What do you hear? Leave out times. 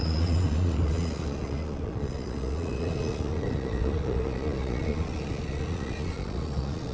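Double-stack intermodal train's well cars rolling past with a steady rumble of wheels on rail. High-pitched wheel squeal comes and goes several times over it.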